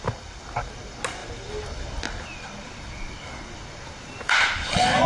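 Near-quiet ballpark with a few faint clicks. About four and a half seconds in comes one sharp crack of a bat hitting a baseball for a home run, followed by a commentator starting to speak.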